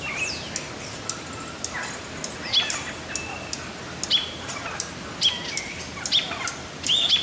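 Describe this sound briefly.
A flock of wild turkeys calling: short, high chirping notes at irregular intervals, some dropping in pitch, with scattered sharp ticks.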